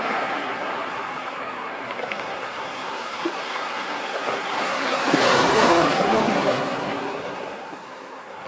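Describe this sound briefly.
Sea waves washing onto the shore in slow surges.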